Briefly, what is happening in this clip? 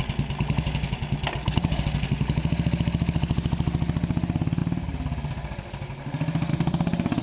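1956 Matchless G80 500cc single-cylinder engine being kick-started: a few sharp knocks as it is kicked over.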